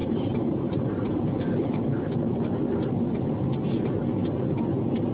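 Steady low rumble of a stopped car's engine heard from inside the cabin, with a regular light ticking about three times a second.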